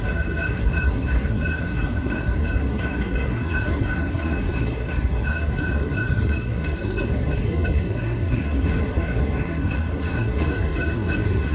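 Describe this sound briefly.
Freight train of autorack cars rolling past at steady speed: a continuous low rumble of wheels on rail, with a steady high ringing over it throughout.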